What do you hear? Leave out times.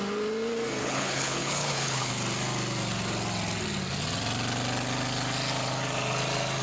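Off-road racing buggies' engines revving hard up and down under load as they push through deep snow.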